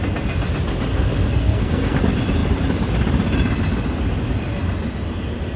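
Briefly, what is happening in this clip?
Double-stack container cars of a BNSF freight train rolling past steadily, their steel wheels running on the rails.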